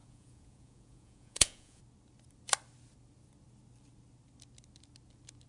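Two sharp clicks, then from about two-thirds of the way in a quick run of light clicks of handheld calculator keys being pressed, over a steady low hum.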